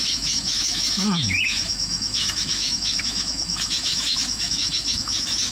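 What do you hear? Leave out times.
Steady high-pitched chorus of insects droning in the vegetation, with scattered small clicks and rustles from hands pulling apart food on a banana leaf.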